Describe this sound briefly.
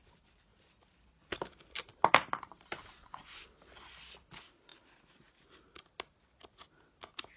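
Scattered clicks, scrapes and rustles of a white plastic lamp base being handled and turned over by a gloved hand.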